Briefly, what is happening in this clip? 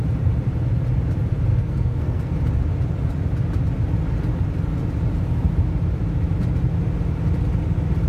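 Steady low rumble of a car's engine and tyres, heard from inside the cabin while driving at motorway speed.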